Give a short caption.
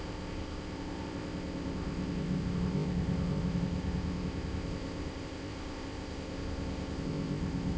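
Steady electrical mains hum with a stack of higher overtones.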